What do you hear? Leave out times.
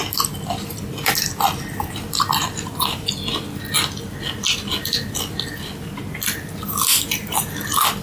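Raw carrot being bitten and chewed: a long run of irregular sharp crunches with chewing between them.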